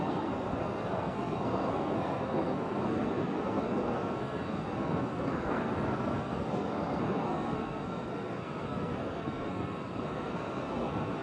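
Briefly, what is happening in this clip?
Steady noise of a motorcycle ride on a town road, engine, tyres and wind on the microphone.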